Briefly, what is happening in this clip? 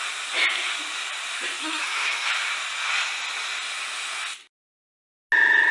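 Airbrush blowing a steady hiss of compressed air over drops of black primer.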